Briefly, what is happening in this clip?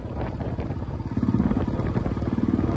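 Motorcycle engine running while riding, with a rapid low pulsing.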